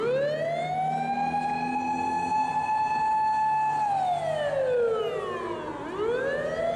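Siren of a Tokyo Fire Department pump truck on an emergency run, passing close by: it winds up to one long steady tone, holds it, then glides slowly down, going through this cycle twice. A low engine hum sits underneath.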